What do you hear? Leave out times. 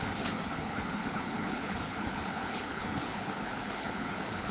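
Steady mechanical hum in the room, with a few faint light clicks from the dry stick-broom sticks and plastic strip being handled as the strip is woven between the sticks.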